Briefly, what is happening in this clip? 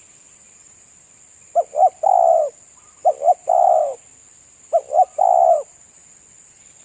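Spotted dove cooing.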